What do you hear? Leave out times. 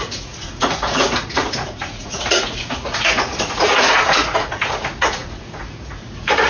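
Irregular metallic clinks and clanks from work on an engine hanging in hoist chains as it is unbolted for removal.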